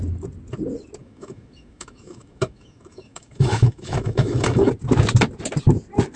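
Handling noise from an old DVD player's metal casing and its loose speaker wires: scattered light clicks, then a spell of knocks and rubbing about three and a half seconds in.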